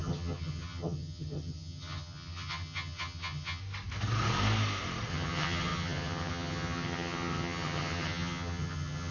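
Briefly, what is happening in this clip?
Yamaha Bear Tracker 250 quad's single-cylinder four-stroke engine running just after a carburettor rebuild.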